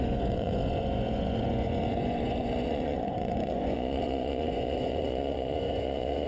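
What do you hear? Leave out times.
1971 Tunturi Maxi moped's small two-stroke engine running while being ridden.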